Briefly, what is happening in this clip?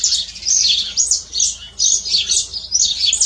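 Saffron finch singing: a long, near-continuous run of rapid, high chirping notes.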